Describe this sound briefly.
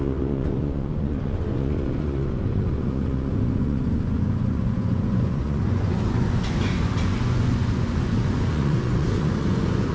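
Yamaha NMAX 155 scooter's single-cylinder engine running steadily under way, its drone shifting in pitch as the scooter speeds up and slows, over continuous road and traffic noise.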